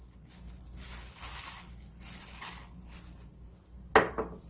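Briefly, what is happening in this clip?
Kitchen knife chopping boiled dried radish greens on a plastic cutting board, with irregular knocks and the clink of bowls handled on the counter.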